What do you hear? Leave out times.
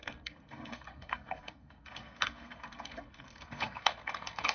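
Thin plastic packaging bag crinkling and rustling, with many irregular small clicks and taps as action-figure parts are handled inside it.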